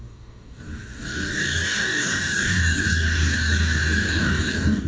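Handheld electric power tool cutting thin 304 stainless steel sheet: it starts about a second in, runs steadily with a high whine over a gritty cutting noise and a low motor hum, and stops suddenly just before the end.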